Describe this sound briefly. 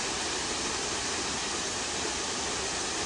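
The Pliva waterfall, a 22-metre fall into a pool, rushing steadily with an even hiss of falling water.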